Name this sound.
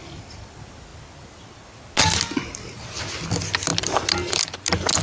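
rifle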